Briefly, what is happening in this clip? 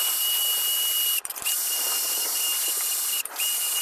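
Steel tools and workpiece on a bench vise in short, choppy clinks and scrapes.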